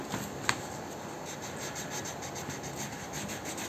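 Crayon rubbing on drawing paper in quick, short, faint strokes, about five a second, after a single sharp click about a second in.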